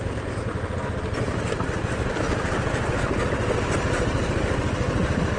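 Honda Activa scooter riding over a rough gravel and dirt road: its engine running steadily under a rumble from the tyres and road, slowly growing a little louder.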